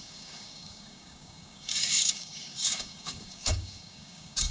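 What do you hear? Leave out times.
Transmission dipstick and a rag being handled.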